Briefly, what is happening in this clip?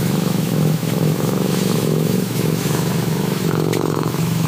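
Siamese cat purring close to the microphone, a steady low purr that pulses with its breathing.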